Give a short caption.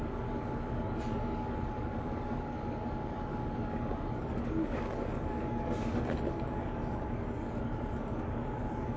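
Heavy-duty tow truck running on the road, heard from inside the cab.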